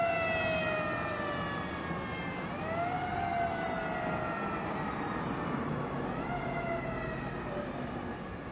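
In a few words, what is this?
fire engine siren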